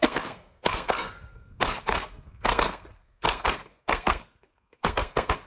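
Open-division competition pistol (a compensated race gun) fired in quick pairs, about seven pairs of two shots, one pair roughly every second. Each pair is a double tap on a target.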